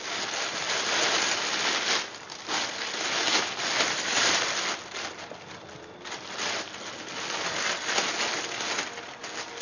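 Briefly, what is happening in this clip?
A shopping bag crinkling and rustling as folded clothes are packed into it, in irregular stretches with short pauses between them.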